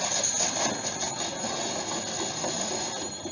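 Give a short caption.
Outdoor railway-platform ambience with repeated irregular scraping strokes, typical of a snow shovel or broom clearing a platform. Under it runs a steady ringing like an electric warning bell.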